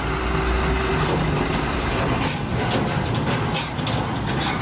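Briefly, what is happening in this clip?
Heavy diesel trucks, a Fuso FN series dump truck among them, passing over a railway level crossing.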